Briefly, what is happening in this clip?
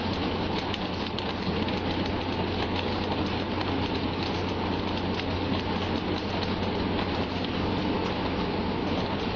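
Steady rush of water pattering onto the sea surface like heavy rain, over a low, even engine hum from the fishing boat.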